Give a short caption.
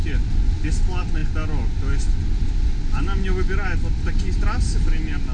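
Steady road and engine rumble inside the cab of a Pilote G740 motorhome cruising on a motorway, with indistinct voices talking over it.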